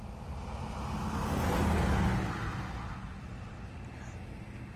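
A vehicle fitted with an exhaust flamethrower drives past at about 55–60 mph. Its engine and exhaust noise builds, is loudest about two seconds in, then fades as it moves away.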